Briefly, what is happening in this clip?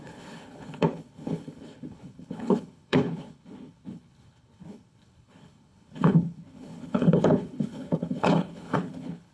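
Cut hardwood joint pieces handled on a wooden tabletop: wood-on-wood knocks and clacks with some scraping and sliding, coming in several clusters of quick strikes.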